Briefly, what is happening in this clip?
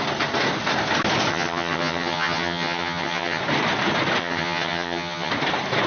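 Small hailstones pelting wet ground: a dense, steady clatter of countless tiny ticks, like heavy rain.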